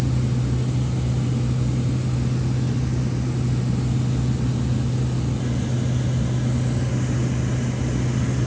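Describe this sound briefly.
Cessna Caravan's PT6A turboprop engine and propeller droning steadily, heard from inside the cabin in cruise, with a strong low hum and a thin high whine.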